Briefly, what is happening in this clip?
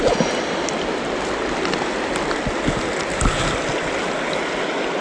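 Shallow river running over a stony bed, a steady rush of water. A few faint clicks sound over it.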